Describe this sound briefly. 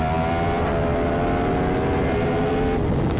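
Yamaha R1 sportbike's inline-four engine under way, its pitch rising and falling with the throttle through the bends.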